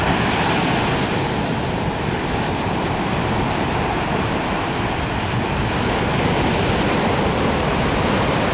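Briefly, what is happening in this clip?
Ocean surf breaking and washing onto a sandy beach.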